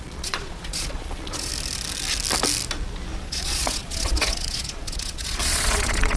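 Trials bike balancing and hopping on a wooden beam: scattered sharp clicks and knocks from the tyres, brakes and frame. From about five and a half seconds in comes a run of rapid ratchet-like ticking from the freewheel that grows louder.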